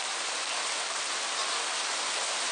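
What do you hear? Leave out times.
Rain falling steadily: an even hiss with many scattered sharp ticks of single drops.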